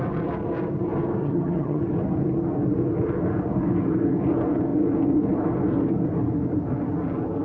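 Jet aircraft engines running at takeoff power as the plane lifts off and climbs away: a steady rushing jet noise that swells toward the middle and eases a little near the end.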